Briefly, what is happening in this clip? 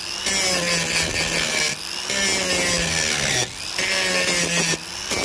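Angle grinder with a thin cutting disc cutting through the rusty sheet-steel seam of a car's scuttle panel.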